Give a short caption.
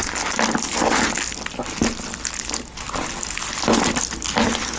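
Chopsticks mixing spicy cold buckwheat noodles (bibim naengmyeon) in a thin plastic delivery tub: dense irregular clicks and crackles, with a few sharper knocks against the tub.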